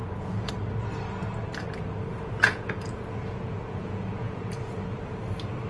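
Scattered soft clicks and ticks of a small knife working the skin off an ice apple (palmyra fruit), with one sharper click about two and a half seconds in, over a steady low hum.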